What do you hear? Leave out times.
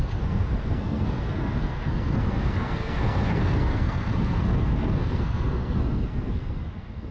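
Wind buffeting the microphone.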